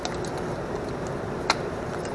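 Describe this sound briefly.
Light metallic clicks and taps of a hand-held socket and extension as 6 mm bolts are started loosely by hand.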